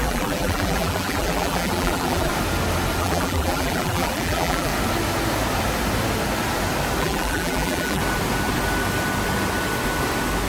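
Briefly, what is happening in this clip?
A waterfall's rushing water: a loud, steady noise with no breaks.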